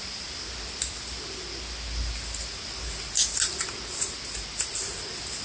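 A few faint, crisp clicks and rustles of a small piece of paper being folded and creased between the fingers, two sharper clicks close together about halfway through, against near silence.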